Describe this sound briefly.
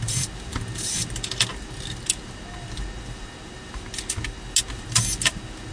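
Irregular metallic clicks, knocks and rattles of a Smith Corona electric typewriter's parts being worked loose and handled during disassembly.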